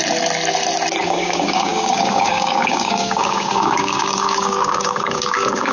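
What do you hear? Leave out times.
Hot water poured from an electric kettle into a glass onto an effervescent vitamin C tablet, with a steady splashing stream whose pitch rises slowly as the glass fills.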